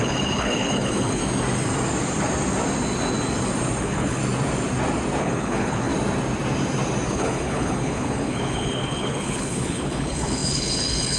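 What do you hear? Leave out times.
R142-family New York City subway train running on the track with a steady loud rumble and a low hum.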